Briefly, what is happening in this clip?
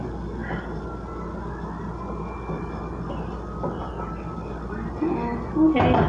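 Soft scraping of a utensil stirring the mushroom filling in a frying pan, faint over quiet kitchen room tone.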